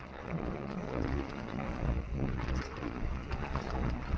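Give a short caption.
Mountain bike ridden fast downhill on a rough dirt trail, heard from the camera on the bike or rider: continuous tyre roar and rattle with frequent knocks as the bike hits rocks and bumps.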